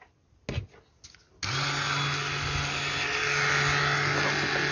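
Handheld rotary multi-tool switched on about one and a half seconds in, then running at a steady speed with an even whirring hum. Two light knocks come just before it starts.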